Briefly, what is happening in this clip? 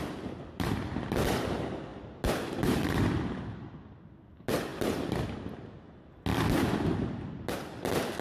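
Consumer 500g fireworks cake firing a run of shots that burst overhead.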